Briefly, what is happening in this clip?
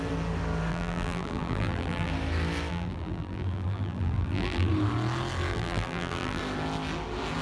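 Monster truck engines, supercharged big-block V8s, running loud and revving hard, the engine note climbing and dropping again and again.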